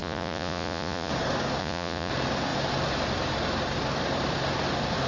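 Jabiru 430 light aircraft's engine running steadily, throttled back for landing, with airflow noise over the airframe, heard inside the cockpit.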